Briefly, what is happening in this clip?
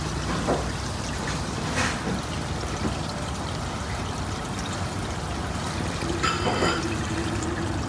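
Small garden pond fountain splashing and trickling steadily into the water.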